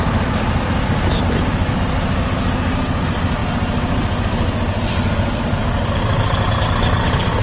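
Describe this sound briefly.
Freightliner Cascadia semi truck's diesel engine running steadily as the tractor-trailer rolls slowly forward out of a tight parking spot.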